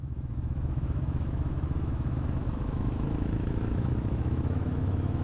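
Motorcycle engine running steadily while riding, growing a little louder in the first second.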